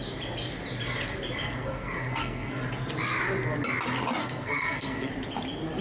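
Eating sounds of a rice-and-curry meal eaten by hand: fingers mixing rice on plates and light clinks of china plates and bowls, with a few sharp clicks of crockery about three and a half seconds in.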